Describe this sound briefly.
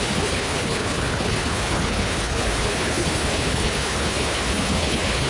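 Heavy rain pouring onto a wet street, a steady, loud hiss, with the tyres of passing cars swishing through the water on the road.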